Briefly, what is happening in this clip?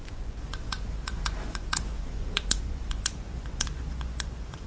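Buttons on a pair of Sudio Regent headphones being pressed over and over.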